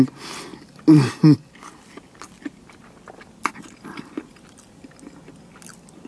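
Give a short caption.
A person chewing a bite of a McGriddle and McChicken sandwich, soft griddle cake and fried chicken patty, with closed-mouth smacking and small wet clicks.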